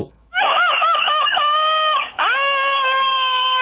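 A person screaming: two long, high-pitched screams, the first wavering in pitch before it levels out, the second held steady.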